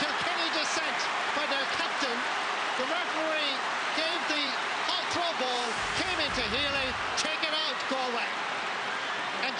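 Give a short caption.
Large stadium crowd cheering and clapping after a goal, with many voices shouting over a steady wash of applause.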